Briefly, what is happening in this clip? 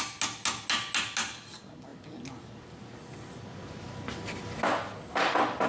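Hammer blows on a pin punch, driving the roll pin out of the hand wheel hub on a machine flywheel's shaft.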